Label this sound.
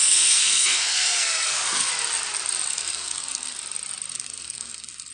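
angle grinder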